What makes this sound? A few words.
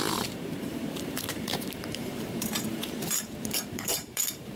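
power tool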